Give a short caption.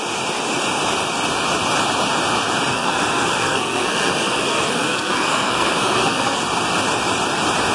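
Swollen, muddy river in flood after heavy rain, rushing and churning over rock ledges in rapids: a steady, loud wash of white water.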